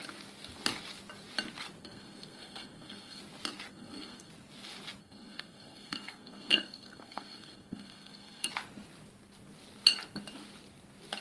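Hands mashing and mixing a soft boiled-potato filling in a glass bowl: quiet squishing and rustling, broken by scattered light knocks and clinks against the glass, two of them louder about 6.5 and 9.5 seconds in.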